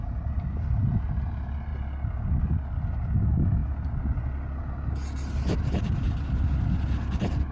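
Heavy diesel earthmoving machinery running steadily with a low rumble, moving along a dirt road, with a hiss starting about five seconds in and a few sharp knocks near the end.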